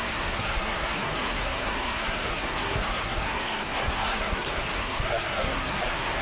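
Steady rushing of a waterfall. Faint voices come in about three and a half seconds in, along with a single short knock.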